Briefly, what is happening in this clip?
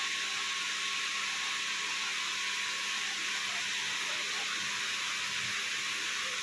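A steady, even hiss with no change.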